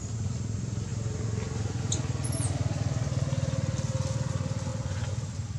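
A motor vehicle's engine passing by: a low, pulsing rumble that grows louder through the middle and then fades. A brief high chirp sounds about two seconds in.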